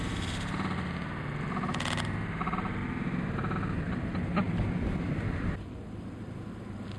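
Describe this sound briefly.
Engine and road noise heard from inside a moving car.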